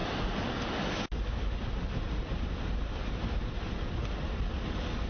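Steady road and engine noise inside a moving car's cabin, a low rumble under a hiss. It cuts out for an instant about a second in, then goes on with a heavier low rumble.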